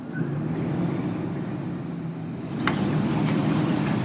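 Caterpillar 535D skidder's diesel engine running steadily as the machine drives along a dirt trail, with a brief clatter about three seconds in.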